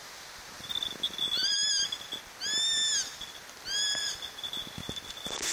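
Eurasian sparrowhawk calling: three drawn-out whistled calls about a second apart, each rising and then falling in pitch. A sharp knock comes near the end.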